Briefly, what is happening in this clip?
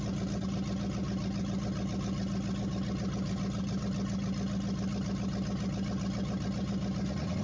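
Freshly swapped Hemi V8 in a Jeep firing up for the first time.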